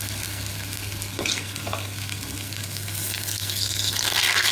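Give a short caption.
Spoonfuls of urad dal vada batter frying and sizzling in hot oil in an iron kadhai at medium heat.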